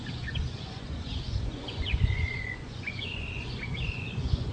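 Small birds chirping outdoors: scattered short chirps and a few held whistled notes, over a low steady rumble.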